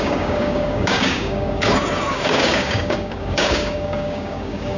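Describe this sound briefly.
Metal clattering and knocks as a deck oven's canvas loader carrying dough is slid into the oven, over a steady machinery hum.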